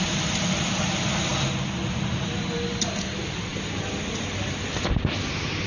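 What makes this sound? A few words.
spray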